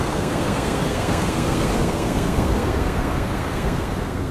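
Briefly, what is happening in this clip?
Ocean surf breaking and washing up a sandy beach.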